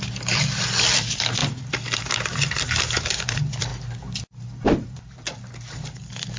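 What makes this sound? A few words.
rustling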